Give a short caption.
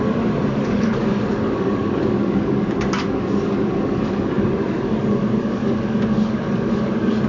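Shop heater running with a steady hum. A few sharp clicks from hand tools working the light fixture's wiring come through over it.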